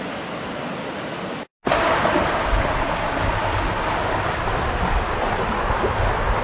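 Kern River water running over rocks and shallows: a steady rush that cuts out briefly just under two seconds in, then returns louder with wind rumbling on the microphone.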